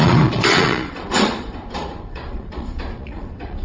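Three sharp clacks within the first second and a half, the third softer, as a chiropractic drop table's section snaps down under quick hand thrusts to the lower back, followed by faint ticks.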